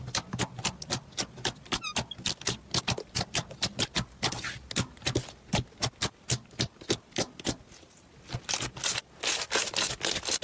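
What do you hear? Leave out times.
Hands squishing and kneading slime, with dense sticky crackling and popping clicks.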